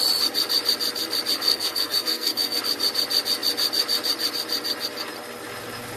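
Metal lathe facing the end of a small cylinder casting held between centres on an expanding mandrel. A high steady whine comes with a rhythmic scraping pulse about six times a second as the tool cuts the uneven end face. The cutting stops about five seconds in.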